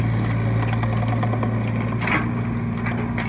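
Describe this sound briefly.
Bobcat 328 mini excavator's diesel engine running steadily as the machine tracks and works its boom.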